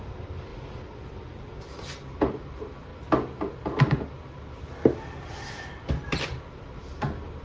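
A white plastic storage basket of folded cloths being set onto a cabinet shelf: a string of light knocks and clicks as plastic bumps against the shelf and cabinet, with rustling of cloth.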